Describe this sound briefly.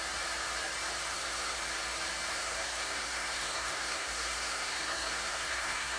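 Small handheld hot-air dryer blowing steadily, with a constant motor hum and whine. It is drying a fresh coat of white PVA paint on a wooden box.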